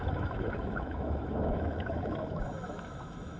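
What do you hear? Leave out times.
Underwater sound picked up by a diving camera.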